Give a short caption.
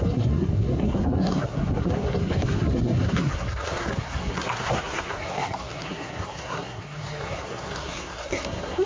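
Small waves washing against a stone seawall, with wind on the microphone. The noise swells and fades in uneven surges, broken by a few sharp clicks.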